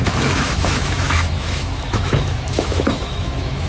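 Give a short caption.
Handling noise from a red bag being folded and smoothed by hand: soft rustling and crinkling with a few sharp knocks and taps.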